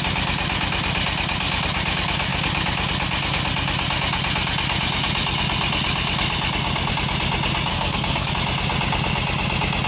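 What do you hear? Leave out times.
Engine of a small portable water well drilling rig running steadily at a constant speed, a dense rapid pulsing without change.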